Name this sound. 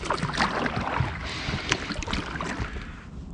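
boat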